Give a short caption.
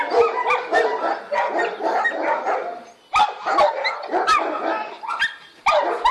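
Dog barking and yipping in quick, excited runs of short calls.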